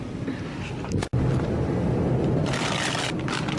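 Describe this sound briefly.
Steady low store hum.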